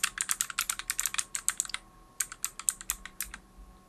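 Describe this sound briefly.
Typing on a Keychron K3 Retro, a slim low-profile mechanical keyboard with blue (clicky) switches.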